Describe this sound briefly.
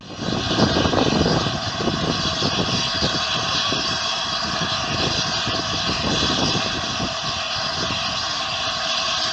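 Steam hissing steadily from the open cylinder drain cocks of LNER A3 Pacific 60103 Flying Scotsman.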